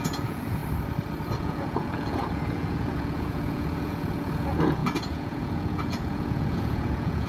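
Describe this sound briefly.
JCB 3CX backhoe loader's diesel engine running steadily while the backhoe arm is worked hydraulically, puffing dark exhaust under load. A few short knocks are heard here and there.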